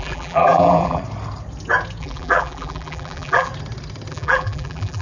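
A dog barking in short, sharp barks roughly once a second, after a louder falling yelp about half a second in.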